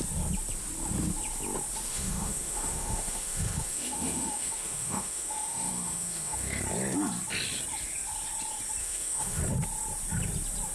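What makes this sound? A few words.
lion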